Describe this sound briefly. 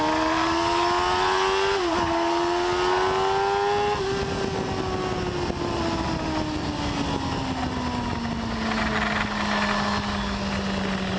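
Suzuki sport bike's engine being ridden hard on track, with wind rushing past.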